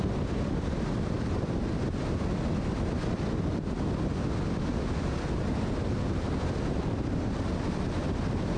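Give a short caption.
Steady road and wind noise from a car driving, an even rushing sound with no changes.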